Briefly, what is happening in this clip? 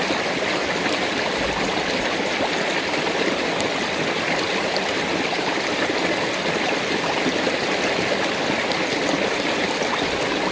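Running water from a small stream: a faint, steady, even rush that doesn't change.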